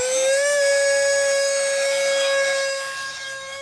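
55 mm electric ducted fan, driven by an Emax inrunner motor on a 3S LiPo, running at full throttle: a high whine that rises in pitch as it spools up in the first second, then holds steady. It fades near the end as the hand-launched flying wing flies away.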